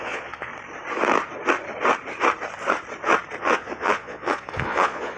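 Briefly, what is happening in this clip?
Refrozen blended shaved ice being chewed in big bites.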